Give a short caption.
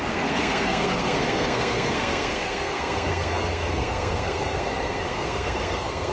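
Long Island Rail Road diesel train of bilevel coaches passing through the station close by, with steady wheel-on-rail noise.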